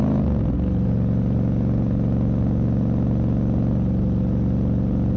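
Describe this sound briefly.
Triumph Scrambler 1200 XC's 1200 cc parallel-twin engine running while riding, heard from the rider's seat.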